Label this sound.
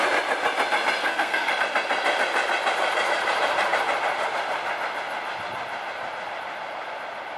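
freight train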